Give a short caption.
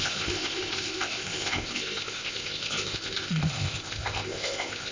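Shallots sizzling in hot oil with mustard seeds and cumin in a pressure cooker pan, a continuous frying hiss. A perforated steel spoon stirring them scrapes and clicks against the pan throughout.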